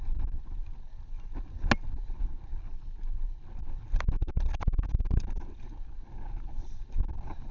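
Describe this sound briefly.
Wind buffeting the camera microphone over the rumble of knobbly tyres on a 1994 GT Zaskar LE hardtail mountain bike riding fast down a dirt trail. The bike clatters and rattles over bumps.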